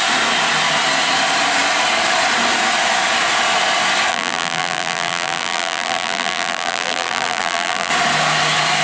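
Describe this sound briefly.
LNER A4 Pacific steam locomotive standing with steam escaping in a loud, steady hiss that neither rises nor falls.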